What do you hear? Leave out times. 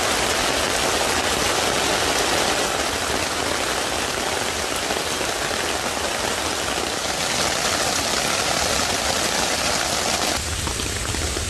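Heavy rain pouring steadily, drumming on an umbrella and on a tarp shelter over a tent.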